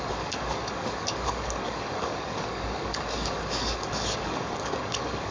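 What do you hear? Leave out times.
Steady heavy rain. Over it come several sharp clicks of chopsticks and a metal spoon knocking against a plastic food container as noodles are stirred.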